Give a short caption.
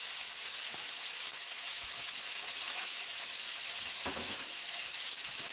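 Sliced pork and onion sizzling steadily in oil in a frying pan while being stir-fried with chopsticks, with a few sharp clicks as the chopsticks strike the pan.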